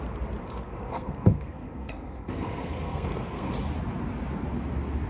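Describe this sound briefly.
Car cabin noise while driving: a steady low rumble of engine and tyres.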